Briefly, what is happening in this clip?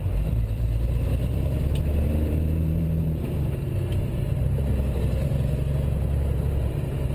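Peterbilt 379 truck's diesel engine heard from inside the cab.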